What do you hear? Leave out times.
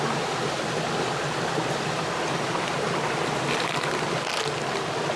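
Steady rushing of a flowing stream, with a few sharp knocks or clicks now and then.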